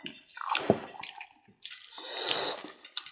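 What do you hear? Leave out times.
Close-miked eating sounds: wet chewing and lip smacks as pork and rice are eaten by hand, in a quick irregular run of small clicks.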